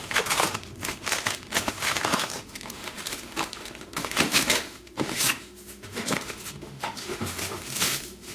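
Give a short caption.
Foil trading-card packs crinkling and rustling as they are pulled from the box, stacked and handled, with many irregular crackles and clicks.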